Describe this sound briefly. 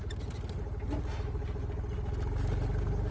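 Tractor engine running steadily as it tows a wooden trailer, a continuous low rumble with a few sharp knocks and rattles from the trailer boards.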